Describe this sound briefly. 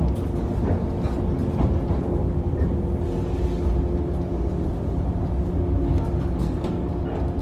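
Shinano Railway electric train heard from inside the carriage as it pulls into a station: a steady rumble of wheels and running gear with a low motor hum and scattered clicks from the rails.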